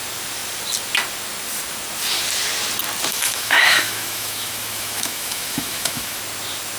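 A cat batting a scrap of fabric on carpet: a few light clicks and ticks, with a short rustling scuff about three and a half seconds in.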